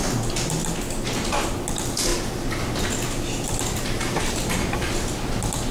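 Irregular clicks of a computer mouse and keyboard, over a low steady hum.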